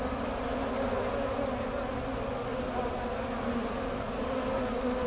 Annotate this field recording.
honey bee hive recorded in a just-collapsed oak tree